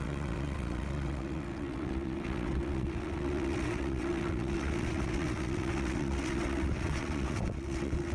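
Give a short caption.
Small outboard motor on an inflatable dinghy running at speed, towing a rider on a board.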